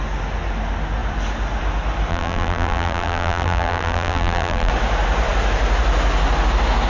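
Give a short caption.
Steady city road traffic with a low rumble as cars pass along the riverside road.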